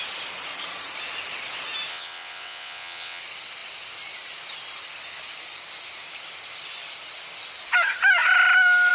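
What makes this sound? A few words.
rooster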